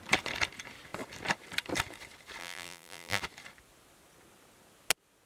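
Handling noise of a camera being set on the ground: rustling and crunching of dry brush and gravel with scattered clicks. It then drops to near quiet, broken by two sharp clicks about half a second apart near the end.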